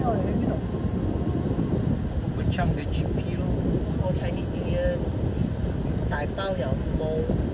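Low, steady engine and tyre rumble inside a car's cabin as it drives slowly. Faint short snatches of voices come over it a few times.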